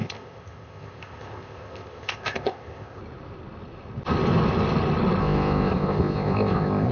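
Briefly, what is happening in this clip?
Wind and road noise on a bicycle rider's camera microphone while riding.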